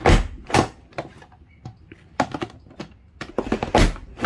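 Creative Memories honeycomb border maker cartridge punching black cardstock: two sharp clunks, then lighter clicks and taps as the cartridge is moved along the guide, then two more sharp clunks near the end.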